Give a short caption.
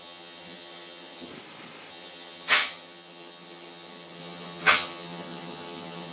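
Pneumatic nail gun firing nails through barn-wood siding into the studs.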